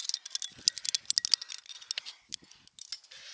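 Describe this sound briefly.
Climbing quickdraws and carabiners clinking and rattling against each other on a harness gear loop as one is handled.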